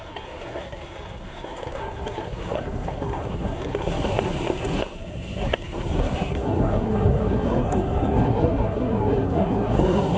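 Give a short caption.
BMX bike ridden fast over gravel and pavement: tyres rolling and crunching, with wind rushing over the chest-mounted camera's microphone.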